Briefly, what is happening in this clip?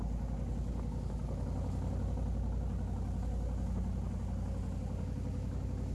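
Fishing boat's engine running steadily at cruising speed, a loud low drone, with water rushing in its wake.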